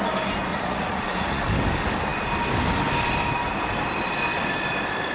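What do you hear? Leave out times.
EMD GP38-2 diesel-electric locomotive, its 16-cylinder two-stroke engine running steadily as it pulls a freight train at low speed.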